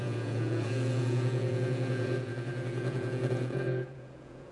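Vintage Magnavox console radio sounding through its own speaker while its knobs are turned: a loud, steady low hum with faint held tones above it. The sound drops sharply about three and a half seconds in as a knob is turned.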